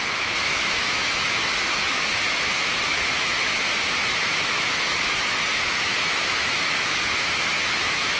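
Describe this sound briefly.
Copenhagen Suborbitals' BPM-5 bipropellant liquid rocket engine, burning ethanol and liquid oxygen, firing at steady full thrust on a static test stand. The exhaust gives a loud, even hissing rush with no change in level throughout.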